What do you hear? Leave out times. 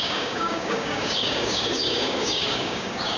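Small birds chirping again and again, short high chirps often in pairs, faint over a low background murmur.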